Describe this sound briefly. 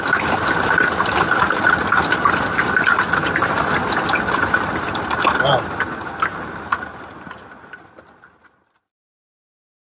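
Hail and heavy rain pelting the vehicle, heard from inside: a dense, irregular patter of hard impacts over a steady hiss.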